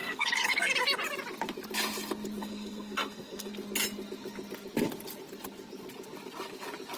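Feathers being pulled by hand from wet chicken carcasses, a light scratchy patter of small tugs. A brief high-pitched call comes in the first second, and a single sharp knock about five seconds in is the loudest sound.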